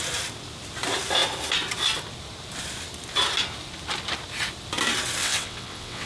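Stainless steel stockpot being turned and marked against a metal speed square: faint scraping and rubbing of metal, with a few light metal clicks, the sharpest two a bit past one and a half seconds in.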